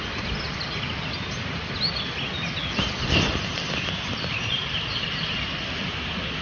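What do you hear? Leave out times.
Woodland ambience.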